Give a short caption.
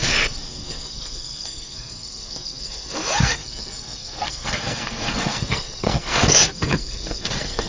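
Nylon fabric rustling and crinkling as a sleeping bag and a Coleman inflatable sleeping pad are handled and stuffed into sacks.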